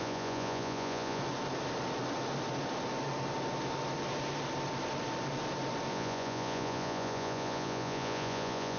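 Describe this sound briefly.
Piston engine and propeller of a single-engine aerobatic plane, heard loud from inside the cockpit as a steady drone of engine and air noise with a constant whine.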